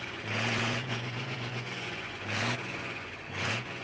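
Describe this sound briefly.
IFA L60 4x4 trial truck's diesel engine working under load as the truck climbs out of a rocky mud pit. The revs repeatedly rise and fall.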